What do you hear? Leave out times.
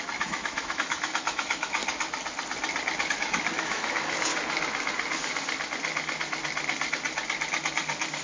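Small single-acting rotary-valve model steam engine running fast: a rapid, even beat from the engine with a steady steam hiss underneath.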